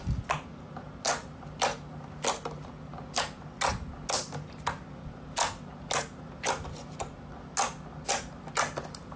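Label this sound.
slime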